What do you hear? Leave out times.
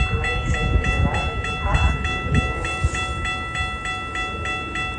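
Railroad grade-crossing warning bells ringing in a quick, even rhythm as a train approaches, over a low, uneven rumble.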